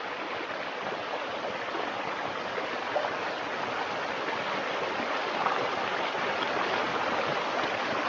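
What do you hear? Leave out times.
Shallow stream water rushing steadily over rocks and through a narrow gap between stones.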